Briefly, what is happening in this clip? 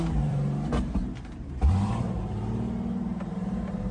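Engine of an off-road Suzuki Jimny labouring up a steep dirt climb, growing louder as it comes closer. After a cut.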